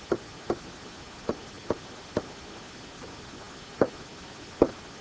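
A pen tapping and knocking on the writing surface of an interactive whiteboard as handwriting is put down: about seven separate sharp taps at uneven intervals.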